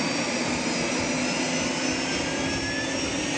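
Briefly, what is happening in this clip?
Robinson R66's Rolls-Royce RR300 turbine engine spooling up: a layered whine rising steadily in pitch and growing slightly louder.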